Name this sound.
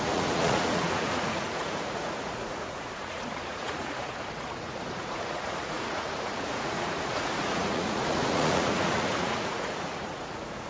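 ocean waves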